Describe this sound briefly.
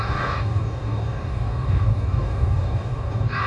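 Steady low rumble of a truck driving on the highway, heard from inside the cab.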